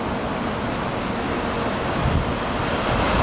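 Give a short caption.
Nozomi Shinkansen bullet train passing through the station at speed without stopping.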